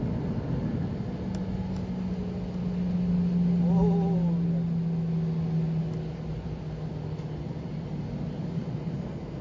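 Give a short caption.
Cabin noise of an Airbus A319 on its landing rollout: a loud, steady roar of the jet engines and air rushing over the wing with its spoilers raised, under a low hum.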